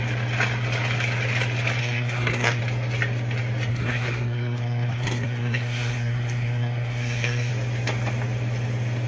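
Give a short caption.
Steady low hum of a kitchen range hood fan.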